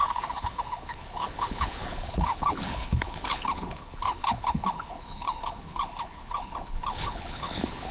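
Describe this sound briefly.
An animal calling.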